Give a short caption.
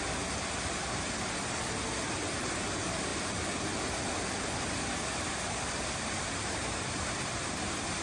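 Man-made rock waterfall pouring steadily onto the rocks below, a continuous rush of falling water.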